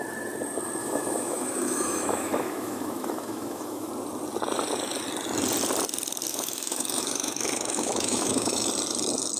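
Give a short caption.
City street traffic and wind rush heard from a moving vehicle, with engines running nearby.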